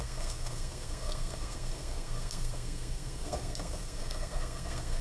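Plastic stylus tip tapping and ticking on a tablet while writing by hand: a few faint, irregular ticks over a steady low hum.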